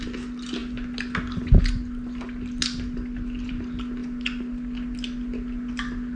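Bean Boozled jelly beans being chewed: faint, irregular small clicks and squishes of mouths working, over a steady low hum, with one dull thump about two seconds in.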